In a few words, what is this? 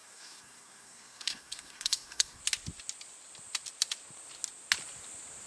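camp chair poles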